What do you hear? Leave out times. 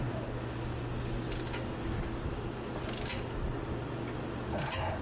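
A wrench clinking against a seal puller tool threaded into a transmission shift shaft seal.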